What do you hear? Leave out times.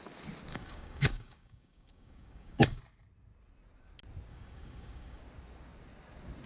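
Three shotgun shots.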